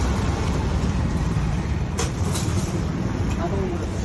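Steady low rumble of a nearby vehicle engine running, with a couple of sharp clicks or knocks about halfway through.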